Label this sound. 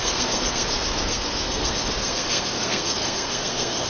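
insects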